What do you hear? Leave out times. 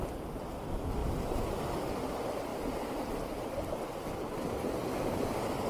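Sea waves washing and breaking over shore rocks, a steady rush that swells and eases in several surges.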